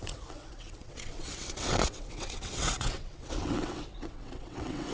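Hard freezer ice coated in buckwheat being bitten off and crunched between the teeth. Loud crunching starts about a second in, then eases into softer chewing near the end.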